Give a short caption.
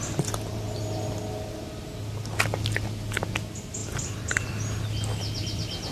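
Eurasian badger crunching and chewing peanuts close to the microphone, with sharp crunches scattered through. Birds sing in the background.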